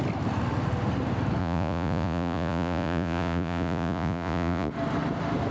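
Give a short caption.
Steady road noise of a motorbike being ridden on a highway: engine, traffic and wind on the microphone blended into one continuous rush.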